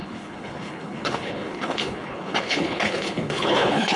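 A few light clicks and knocks from parts being handled and set down on a workbench, the loudest about three seconds in, with a short rustle near the end.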